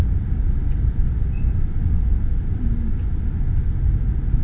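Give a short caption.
Low rumble of a passenger train carriage rolling slowly, heard from inside the carriage, with faint clicks and knocks.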